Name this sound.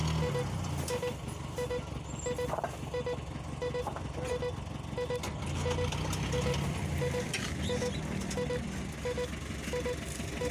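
vehicle engine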